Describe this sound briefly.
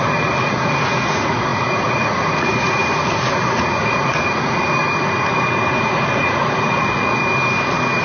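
Regenerative ring blower running steadily with a constant whine, supplying suction through a hose to the head of a semi-automatic flat-bottle labeling machine.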